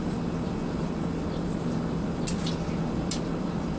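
Lemon juice squeezed by hand dripping into a stainless steel bowl: a few faint soft ticks around the middle of the clip over a quiet steady low room hum.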